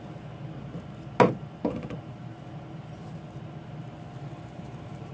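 Two knocks of hard plastic on a plywood workbench about a second in, as the 3D-printed PLA cyclone separator and its plastic soda bottle are handled and set down. After that, faint light pattering of sawdust being tipped out of the bottle.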